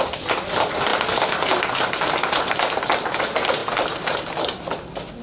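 Audience applauding, the clapping starting just after the beginning and dying away near the end.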